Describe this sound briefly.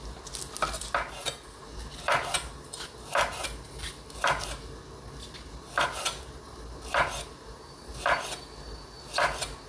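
Kitchen knife slicing rolled jujubes on an end-grain wooden cutting board.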